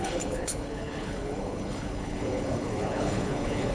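A metal fork clinking against a ceramic plate: a few light clicks in the first second, with one sharp clink, then low restaurant room noise.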